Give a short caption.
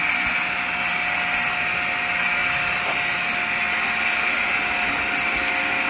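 iRobot Roomba robot vacuum running on a hard floor: a steady whir of its vacuum motor and brushes.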